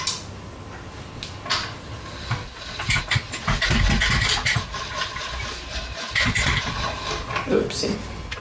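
A hand-cranked chrome pasta machine being turned as a sheet of pasta dough is rolled through it. Its crank and rollers rattle and click in spells, loudest about three to four and a half seconds in.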